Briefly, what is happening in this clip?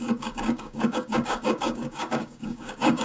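Wooden stylus scratching the black coating off a scratch-art sheet in quick, short back-and-forth strokes.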